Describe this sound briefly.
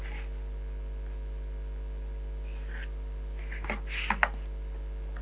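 Steady low electrical hum with a few faint pencil scrapes and light taps of a set square and ruler on drawing paper.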